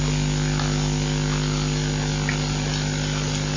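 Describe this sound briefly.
Steady electrical mains hum, several even tones over a constant hiss, with a few faint scattered ticks.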